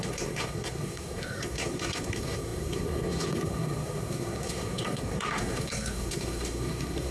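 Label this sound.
clinks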